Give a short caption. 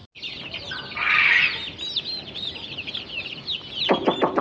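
A brood of young chicks peeping continuously, many short high chirps that slide downward in pitch and overlap one another.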